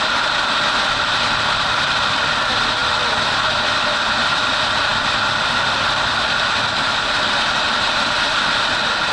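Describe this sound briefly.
Motorcycle cruising at a steady speed: a constant engine drone mixed with wind and road noise on the bike-mounted microphone.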